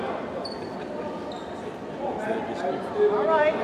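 A basketball being bounced on a hardwood gym floor, a player dribbling at the free-throw line before shooting, over spectators' voices.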